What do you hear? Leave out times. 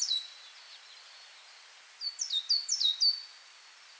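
A small songbird singing.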